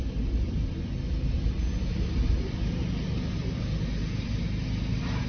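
Car engine and cabin rumble, low and steady, heard from inside the car as it rolls slowly into a car wash bay. A hiss rises near the end.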